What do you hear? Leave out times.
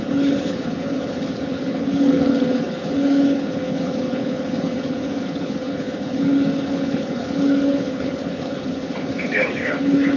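Tugboat diesel engine running steadily under load while pushing a barge, a loud low drone whose pitch wavers slightly.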